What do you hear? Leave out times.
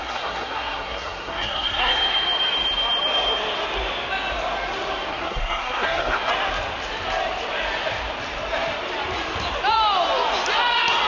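Sports-hall crowd hubbub and shouting from coaches and spectators during a kickboxing bout, with dull thuds of gloved punches and kicks landing.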